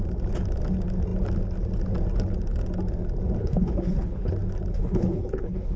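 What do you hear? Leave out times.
Cyclocross bike ridden over rough ground during a race: a loud, steady rumble of wind and tyre noise on the microphone, with scattered clicks and rattles from the bike.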